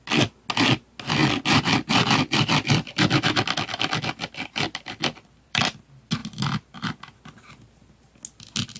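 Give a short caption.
A plastic diamond-painting pen scratches and taps over the rows of resin drills on a finished diamond painting, in fast runs of short strokes.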